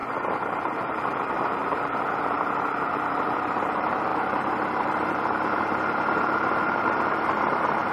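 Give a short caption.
Honda NT700V motorcycle riding at road speed: steady wind noise over the mic with the V-twin engine running underneath.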